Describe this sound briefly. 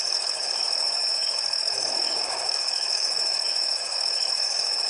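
Crickets chirring steadily at a high pitch.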